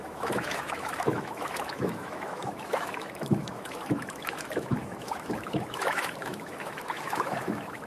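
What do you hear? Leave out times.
Water slapping against the hull of a Duffy electric boat under way: irregular splashes and knocks over a steady wash of water.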